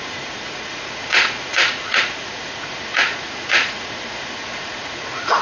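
Kitchen knife chopping mushrooms on a cutting board: five sharp knocks of the blade against the board, unevenly spaced, then a fainter one near the end.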